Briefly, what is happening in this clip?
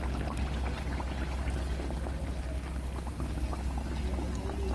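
Battered banana fritters deep-frying in hot oil: a steady sizzle with many small crackles. The fritters have turned golden and are done frying.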